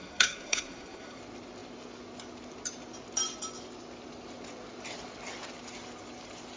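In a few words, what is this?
frying pan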